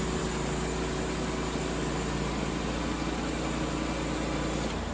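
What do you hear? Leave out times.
Norwood LumberPro HD36 portable bandsaw mill running steadily, its gas engine driving the band blade along the log.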